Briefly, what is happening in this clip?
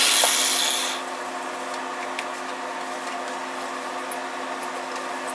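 A 4.5-inch angle grinder with a metal-shrinking disc runs against the bare steel of the car's front valance, heating a low spot so it will shrink.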